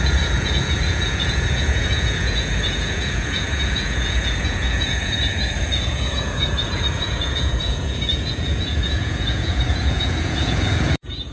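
Evening wetland chorus: dense, continuous high-pitched chirping over a low steady rumble. It cuts out briefly about ten and a half seconds in, then carries on more quietly.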